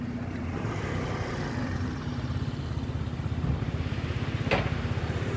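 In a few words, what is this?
vehicle engine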